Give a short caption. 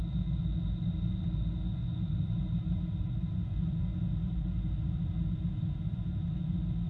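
Boeing 747-8i cabin noise heard at a window seat during descent: a steady, loud low rumble of airflow and the GEnx engines, with a thin steady high whine above it.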